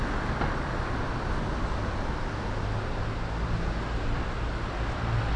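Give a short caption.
City street ambience: steady road-traffic noise with a low rumble of passing vehicles.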